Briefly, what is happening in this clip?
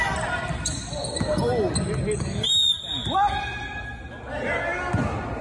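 Basketball game sounds in a gymnasium: a ball bouncing on the hardwood court amid indistinct shouting voices, echoing in the large hall.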